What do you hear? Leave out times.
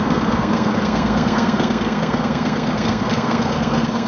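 Diesel engine of a 2004 MAN Lion's Coach R07 coach idling steadily, just started and running smoothly.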